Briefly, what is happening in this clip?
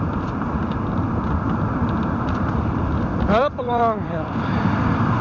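Steady road and wind noise from a velomobile rolling along a paved road, picked up by a camera on its nose.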